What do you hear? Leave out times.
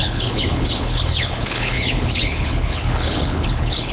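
Small birds chirping and calling in many quick short notes. Underneath are a few sharp snaps and a soft rustle of garden herbs being picked by hand.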